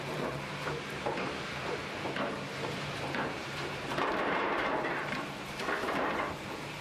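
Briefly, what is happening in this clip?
Fimaksan log unscrambler and chain log conveyor running, a steady machine hum under the clatter of drive chains and the knocking of logs rolling against each other and the steel frame.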